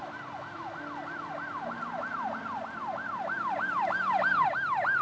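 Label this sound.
siren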